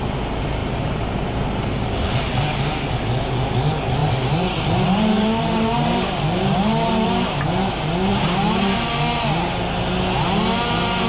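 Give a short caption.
An engine revving up and down over and over, its pitch rising and falling in quick swells.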